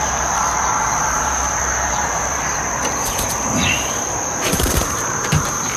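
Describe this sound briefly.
Insects calling in a steady, unbroken high-pitched drone.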